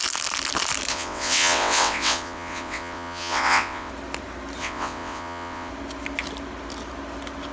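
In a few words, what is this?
candy wrapper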